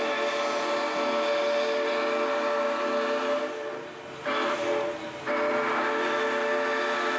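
Boiler-tube six-chime steam whistle on steam locomotive 643 blowing a loud chord: a long blast that breaks off about three and a half seconds in, a short blast a moment later, then another long blast.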